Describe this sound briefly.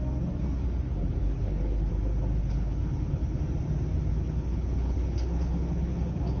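Interior ride noise of a 2008 NABI 40-SFW transit bus under way: the Cummins ISL diesel and ZF Ecomat automatic transmission give a steady low rumble, with a whine rising in pitch a few times as the bus pulls away and gathers speed.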